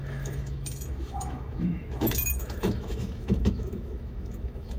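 Keys jangling and clicking at a pickup's dashboard ignition switch as the key is worked in with one hand. There are a few light clicks and rattles between about two and four seconds in.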